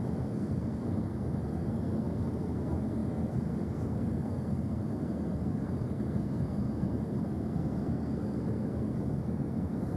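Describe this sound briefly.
Steady cabin noise inside an Embraer ERJ-145XR regional jet on approach: a constant rumble of airflow and the rear-mounted turbofan engines with a low hum running through it.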